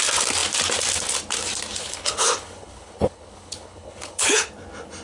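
Plastic gift packaging crackling and clicking as it is handled, a dense run of quick crinkles for about two and a half seconds. Then it goes quieter, with two short hissy bursts.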